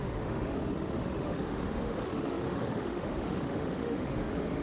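Surf breaking on a sandy beach as a steady rushing noise, with wind buffeting the microphone.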